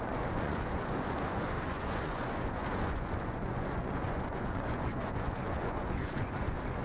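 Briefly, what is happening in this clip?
Loud, steady wind noise rushing over the microphone of a camera riding on a ParkZone Radian RC sailplane in flight, buffeted by strong wind.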